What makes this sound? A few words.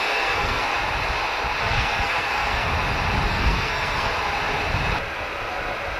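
wind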